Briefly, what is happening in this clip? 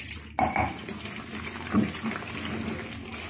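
A hand squelching and stirring wet gram-flour pakora batter in a bowl.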